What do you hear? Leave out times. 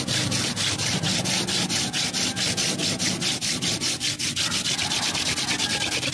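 Hand-drill friction fire: a wooden spindle spun back and forth between the palms, rubbing in a hole in a wooden hearth board with a fast, even rasping rhythm as it grinds out hot wood dust. The drilling comes in three runs.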